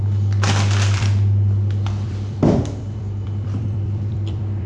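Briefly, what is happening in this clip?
A steady low hum with scattered knocks, clicks and brief rustles from things being handled.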